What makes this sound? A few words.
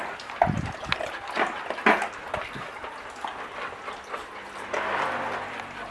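handling noise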